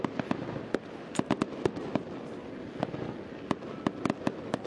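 Fireworks display: a rapid, irregular string of sharp bangs and pops, several a second, from shells bursting, over a steady wash of noise from the show.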